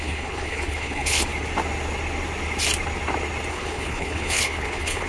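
Knife slicing through colocasia (taro) leaf stalks, a short crisp cut about every one and a half seconds, with fainter ticks between the cuts.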